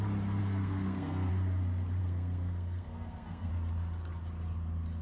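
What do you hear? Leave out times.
A motor vehicle's engine running with a steady low hum.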